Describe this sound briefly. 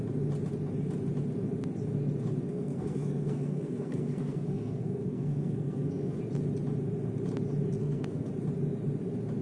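Steady low rumble inside an airliner's cabin as it taxis, the jet engines running at taxi power.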